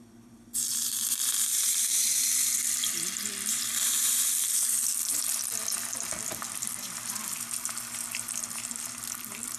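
Beaten eggs poured into a pan of hot fat, hitting it with a sudden loud sizzle about half a second in. They then fry with a steady crackling sizzle that eases off somewhat.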